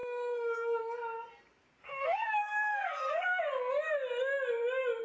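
Siberian husky howling (singing): one long, steady note that sinks slightly and breaks off about one and a half seconds in, then after a short pause a second howl that wavers up and down in pitch.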